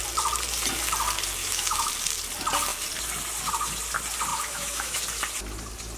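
Rohu fish pieces sizzling in hot mustard oil in a wok, a steady hiss that cuts off about five and a half seconds in, leaving a quieter outdoor background.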